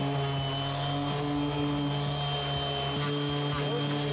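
Handheld power tool running steadily with a fine abrasive pad, smoothing and brightening stainless steel as a finishing pass.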